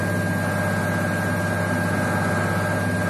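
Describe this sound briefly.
LG 7 kg direct-drive front-loading washing machine running its spin cycle.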